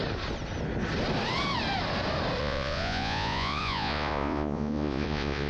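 FPV freestyle quadcopter's brushless motors and propellers whining. The pitch swoops up and down again and again as the throttle is punched and chopped, with a steady rush of wind noise underneath. There is a long climbing rise about two to three seconds in, then a drop to a low growl about four seconds in.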